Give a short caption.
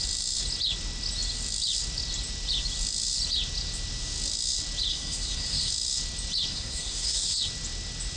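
Insects chirping in a steady rhythm.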